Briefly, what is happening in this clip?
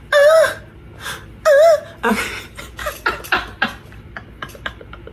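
A woman's voice: two short sung notes with a wavering pitch.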